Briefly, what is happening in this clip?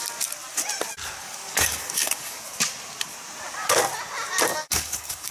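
A hatchet splitting short firewood logs into kindling on a wooden chopping block: a dozen or more sharp, irregular chops, often in quick pairs, with the wood cracking apart.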